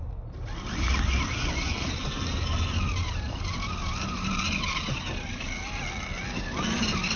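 Radio-controlled Mercedes 6x6 scale truck driving over loose rock and dirt: its electric motor and gears whine, rising and falling in pitch with the throttle, over the grind of its tyres on the gravel. The whine and grinding come in strongly about half a second in.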